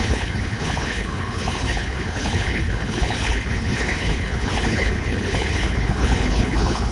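ICE high-speed train running through a station at speed without stopping: a steady loud rush of wheels and air with a rhythmic clatter about twice a second as the wheel sets cross the rail joints, dropping off at the very end as the last car goes by.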